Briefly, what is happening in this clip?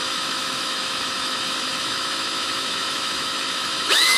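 Power drill with a small bit drilling a screw hole through a servo cover plate into a model glider's wing.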